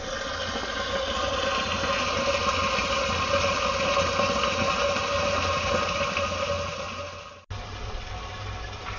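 Water running through a hose and flow meter into a tank, a steady rush that swells and then fades. About three-quarters of the way through it cuts off abruptly to a quieter low hum.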